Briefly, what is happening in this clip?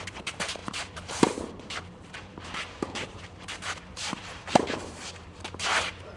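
Tennis rally: the ball struck by rackets and bouncing on the court, mixed with the players' quick footsteps.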